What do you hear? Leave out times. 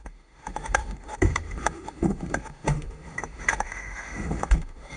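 A wheeled dryland mushing rig rolling fast over a bumpy dirt forest trail behind a pulling husky. It gives an uneven rumble and rattle, with jangling metal fittings and frequent irregular knocks.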